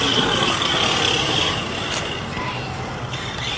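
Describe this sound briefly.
Electric motor of a Redcat Blackout XTE RC monster truck whining as the truck drives around on a 3S battery.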